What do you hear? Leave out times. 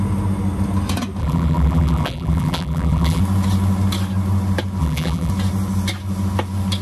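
Metal spatula clanking and scraping against a steel wok while rice is stir-fried.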